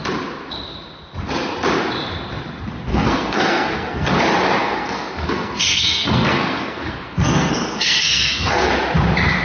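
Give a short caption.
A squash rally.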